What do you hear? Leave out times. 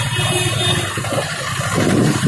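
Suzuki GS150R motorcycle riding through traffic: steady engine and road noise.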